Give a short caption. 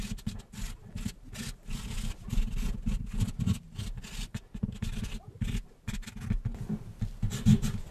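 White charcoal pencil scraping across toned paper in many quick, short strokes, hatching in highlight lines.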